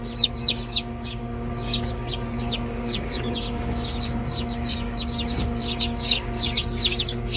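Newly hatched Buff Orpington chicks peeping: a busy stream of short, high peeps that slide downward in pitch, several a second, over a steady low hum.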